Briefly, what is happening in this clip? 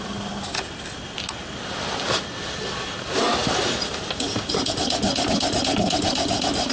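Piston rod of a miniature steam-locomotive cylinder worked by hand, the oiled phosphor-bronze piston sliding in its bore with a rubbing scrape.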